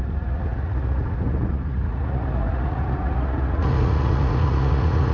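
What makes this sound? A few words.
ATV engine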